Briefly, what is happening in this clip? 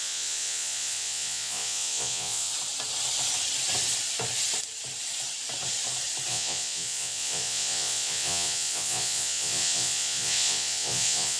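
Chopped onions and tomatoes sizzling as they fry in a metal pan, stirred and scraped with a wooden spatula that gives many small scattered knocks against the pan.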